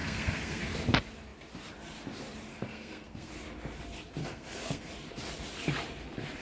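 Interior noise of a passenger train carriage, with soft irregular footsteps as someone walks down the aisle; one sharp knock about a second in is the loudest sound.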